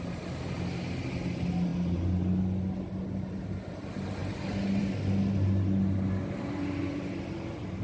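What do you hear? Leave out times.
Irish Rail 22000 Class diesel railcar giving two short horn blasts.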